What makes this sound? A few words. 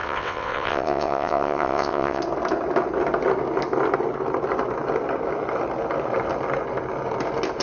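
marble run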